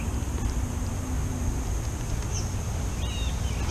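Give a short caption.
Birds chirping in short, separate calls over a steady high-pitched insect drone, with a low rumble underneath.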